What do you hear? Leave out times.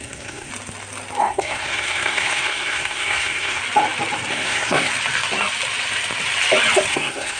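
Chopped garlic and chilies sizzling in oil in a wok, stirred with a wooden spatula that scrapes and taps against the pan.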